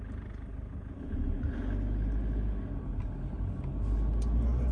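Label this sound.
car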